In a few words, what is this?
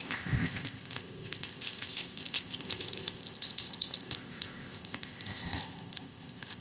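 foil wrapper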